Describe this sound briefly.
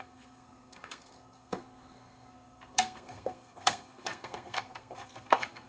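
Clicks, knocks and scrapes of a screwdriver and metal parts as the screws holding a CRT monitor's chassis are undone and the chassis is worked loose.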